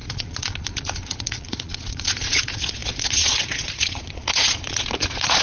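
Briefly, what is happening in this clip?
Foil wrapper of an Upper Deck MVP hockey card pack being torn open by hand.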